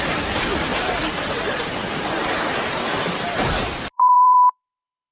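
Rushing tsunami floodwater, a dense steady noise. About four seconds in it cuts off abruptly and a single steady beep tone sounds for about half a second.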